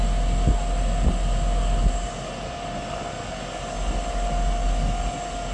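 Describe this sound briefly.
Diesel multiple-unit railcar standing at idle.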